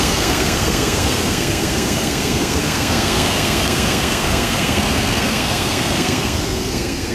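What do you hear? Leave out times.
Wind buffeting the microphone and rushing water over the steady drone of a mud motor's single-cylinder gas engine, a small aluminum jon boat under way.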